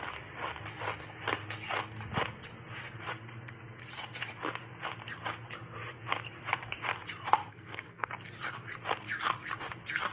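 Block ice coated in matcha powder being crunched and chewed: dense, irregular sharp cracks, the loudest about seven and a half seconds in, over a faint steady low hum.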